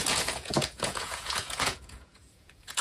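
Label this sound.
plastic bag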